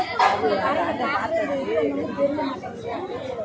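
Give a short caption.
Several people talking at once, overlapping voices in a steady chatter with no single clear speaker.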